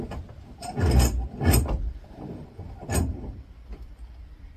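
Metal knocks and clunks from working a CO2 fire extinguisher's brass valve head at a bench vise. Three louder knocks fall between about one and three seconds in, with lighter clicks around them.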